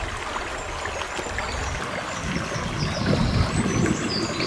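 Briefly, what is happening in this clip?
Shallow river flowing, a faint steady rush of water.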